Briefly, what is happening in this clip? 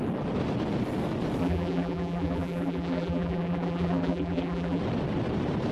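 Strong wind buffeting the microphone, a steady loud rush over choppy open water.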